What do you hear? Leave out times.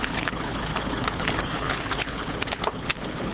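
Car engine idling as the car creeps over boxed chocolates and foil wrappers.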